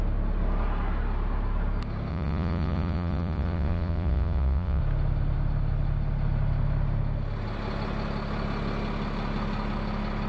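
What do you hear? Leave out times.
Freightliner FL60's Caterpillar diesel engine idling steadily. Its tone shifts abruptly a few times.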